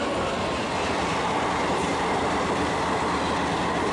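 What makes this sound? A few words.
train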